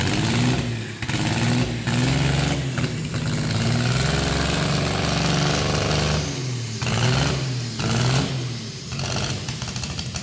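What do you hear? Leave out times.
Jonga's Nissan engine, running bare out of the vehicle.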